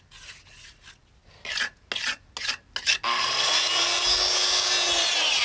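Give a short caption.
A trowel scraping wet grout in short strokes.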